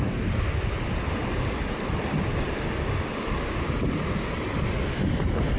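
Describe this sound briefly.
River water rushing over a rocky riffle, with gusty wind buffeting the microphone in uneven low rumbles.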